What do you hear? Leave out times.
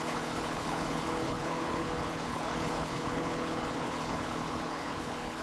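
A small boat's motor running steadily under a hiss of water and wind.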